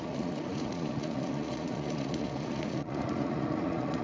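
Steady whir of a running Traeger pellet grill, with faint scattered crackles.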